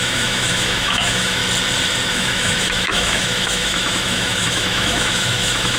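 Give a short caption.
Hobby servos of a 3D-printed Arduino quadruped robot running steadily with a whine and hum as it walks.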